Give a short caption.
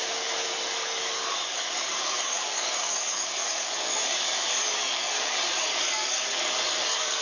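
Handheld circular saw cutting decking boards in two long runs. Each run starts with the motor spinning up in a short rising tone, holds loud and steady through the cut, and ends with a falling whine as the blade winds down.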